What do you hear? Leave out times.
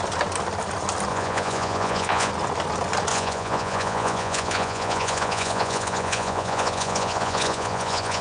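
Fire burning with a steady soft rush and scattered small crackles and pops.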